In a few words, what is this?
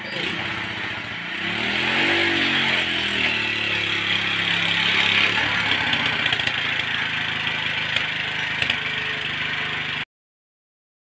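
car engine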